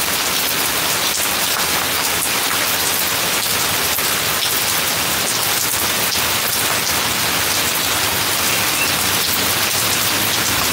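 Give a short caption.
Steady rain falling, with scattered close raindrops ticking.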